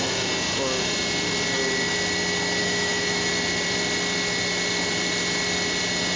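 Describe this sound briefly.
Steady drone of running industrial machinery: an even roar that holds the same level throughout, with a few steady hum tones over it.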